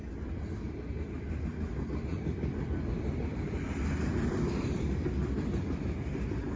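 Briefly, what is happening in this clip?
Freight train cars rolling past close by: a continuous loud rumble, with the wheels clacking over the rail joints.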